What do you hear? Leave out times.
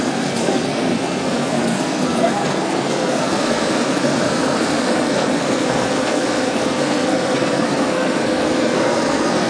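Sankosha DF-050 garment form finisher's blower running steadily, blowing air through the jacket on the body form, with faint voices in the background.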